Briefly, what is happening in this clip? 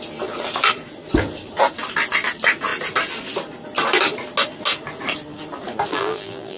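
Spoons and forks scraping and clinking against plates during a meal, in scattered short clicks and scrapes, a few of them sharper.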